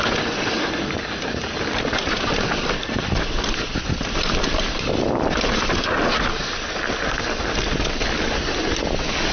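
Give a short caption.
Mountain bike descending dirt forest singletrack: tyre noise and chatter over the dirt and roots, with wind buffeting the action camera's microphone. It rises and falls in surges as the bike speeds up and slows.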